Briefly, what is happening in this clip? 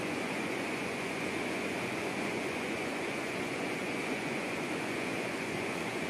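Water rushing and splashing steadily in a water treatment plant's filter beds and channels, a loud continuous noise that stays even throughout.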